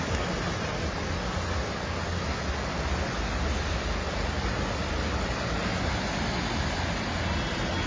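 Fast, muddy floodwater rushing and churning through a stream channel, a steady, unbroken rush.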